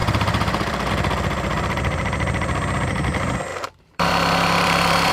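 Reciprocating saw (Sawzall) cutting through a white PVC drain pipe, running with a fast, even buzz. It stops briefly a little past three and a half seconds in, then starts again and cuts on, louder.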